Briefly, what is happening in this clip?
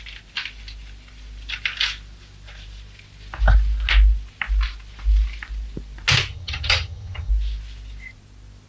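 Paper rustling as a letter is handled, in short irregular strokes, with a few dull thumps between them.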